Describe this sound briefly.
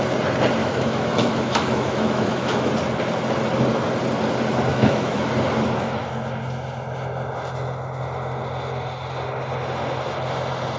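Rush of strong, blower-driven wind at about 30 m/s over a trekking pole tent, with a steady low motor hum underneath and the nylon flysheet flapping and snapping.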